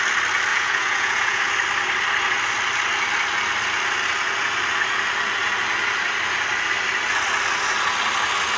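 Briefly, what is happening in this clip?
Model trains running on the layout track: a steady rolling rush of metal wheels on rails with motor hum.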